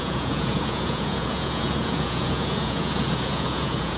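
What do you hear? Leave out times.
A loud, steady rushing noise with a low hum beneath it.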